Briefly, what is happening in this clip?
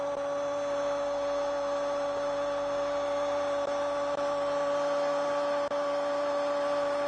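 A steady pitched hum with several overtones.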